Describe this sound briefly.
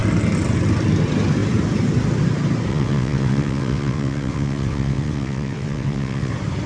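Street traffic on wet asphalt.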